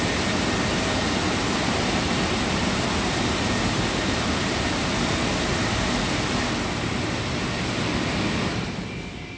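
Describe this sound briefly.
Automatic car wash dryer blowers running, a loud, steady rush of air during the final drying stage of the wash.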